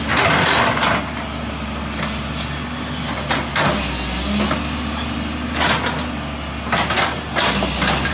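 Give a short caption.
JCB crawler excavator's diesel engine running steadily while it digs soil, with scattered metal clanks and scrapes from the bucket and boom.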